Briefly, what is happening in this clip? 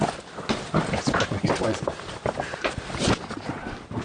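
Gloved hands, knees and boots scraping and knocking on rock and gravel while crawling through a narrow cave tunnel, in an irregular run of scuffs and clunks.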